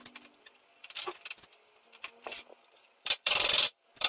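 Claw hammer driving a nail into a wooden sawhorse leg: a few faint taps, then louder sharp hits near the end.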